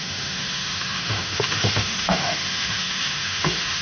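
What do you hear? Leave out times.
Marinated chicken pieces sizzling as they fry in a non-stick pot with no water added yet, stirred with a wooden spatula.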